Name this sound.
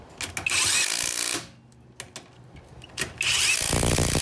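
cordless drill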